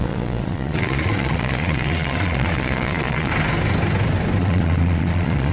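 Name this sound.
car engine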